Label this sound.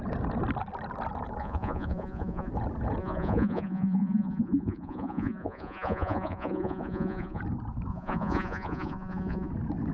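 water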